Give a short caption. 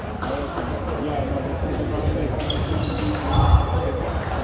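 Table tennis ball clicking off bats and table, with indistinct voices in the background.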